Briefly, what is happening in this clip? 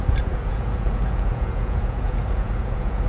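Steady low rumble of factory background noise, with a few faint clicks as a metal bracket and its cable connectors are handled.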